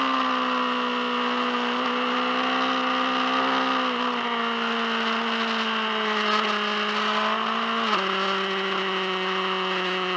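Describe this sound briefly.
BMW S1000RR's inline-four engine running on the road, heard from the rider's seat.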